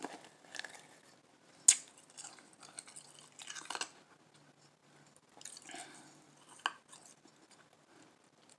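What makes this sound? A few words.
ice chewing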